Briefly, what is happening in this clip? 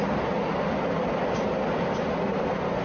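Keisei 3100 series electric train running through a tunnel heard from the cab: a steady rumble of wheels on rail with faint ticks, easing off gradually as the train slows into a station.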